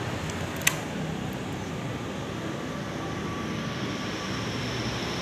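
A single sharp click about a second in, the motorcycle's ignition key switch being turned on, over a steady background hum.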